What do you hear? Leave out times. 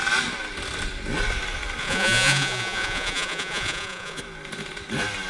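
Dirt bike engine revving hard in repeated bursts, its pitch climbing and falling again and again, as the bike struggles stuck in deep mud.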